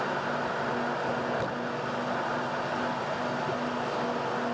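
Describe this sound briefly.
Engine and road noise inside a moving car, steady throughout.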